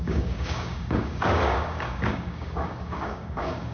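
Footsteps and irregular knocks of a person walking across a hard floor in a small room, with one louder thump about one and a half seconds in.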